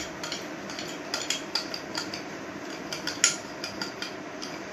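A spoon beating instant coffee, sugar and a little hot water into a paste in a ceramic mug: a steady scraping with many small clinks against the mug's sides, one louder clink about three and a half seconds in.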